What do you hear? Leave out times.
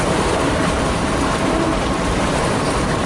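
Gusty wind buffeting the microphone, a steady rush with rumble in the low end, over a faint steady hum.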